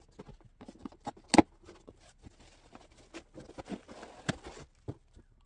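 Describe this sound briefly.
Unpacking a boxed under-sink shelf kit.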